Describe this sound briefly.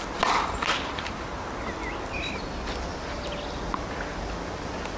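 Tennis balls struck by rackets and bouncing on an outdoor hard court during a rally: sharp pocks at irregular intervals.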